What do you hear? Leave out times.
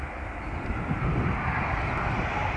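Shinkansen high-speed train approaching at speed: a faint rumble builds gradually.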